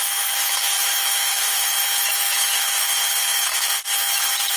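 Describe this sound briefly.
Steady hiss of room and recording noise with a few faint clicks of small plastic pieces being handled.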